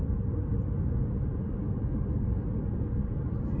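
Steady low rumble inside the cabin of a 2020 Jeep Compass 2.0 Flex cruising at about 86 km/h, mostly its tyres running on the road surface.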